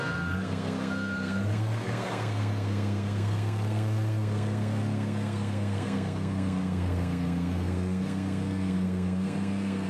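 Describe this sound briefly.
Elphinstone R1600G underground loader's diesel engine running steadily while mucking.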